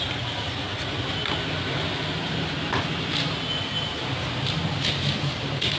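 A plastic laser toner cartridge being handled: about half a dozen light, irregular clicks and taps of its casing over steady background noise.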